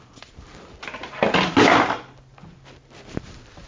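Someone rummaging off to the side for a pair of shears: light clicks and rustling, then one sharp thunk about two seconds in.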